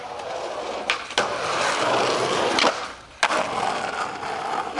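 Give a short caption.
Skateboard wheels rolling over pavement, the roar swelling and dropping across several runs, with sharp clacks of the board now and then.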